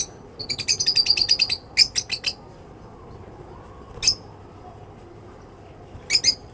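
Lovebirds chirping in short, sharp, high-pitched calls: a single chirp, then a fast run of about ten a second, a few more quick ones, and later scattered single and paired chirps.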